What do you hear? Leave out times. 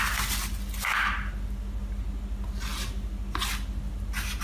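Chicken eggs being cracked open one after another: about a dozen sharp taps and cracks of eggshell at irregular intervals.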